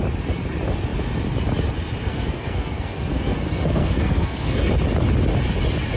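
Double-stack container freight train rolling past at a distance: a steady low rumble of diesel locomotives and cars, getting louder about three and a half seconds in as a set of locomotives comes by.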